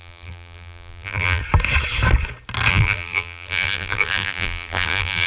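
Low wind rumble on the camera microphone, then from about a second in loud irregular scraping, rubbing and knocking: handling noise as a gloved hand and jacket fabric brush against a pole-mounted GoPro.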